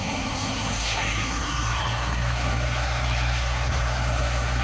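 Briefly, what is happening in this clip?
Specter 700 V2 RC helicopter spooling up.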